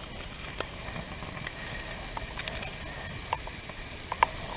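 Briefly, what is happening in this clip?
Bicycle coasting downhill at speed: steady wind and road rumble under a thin, steady high whine.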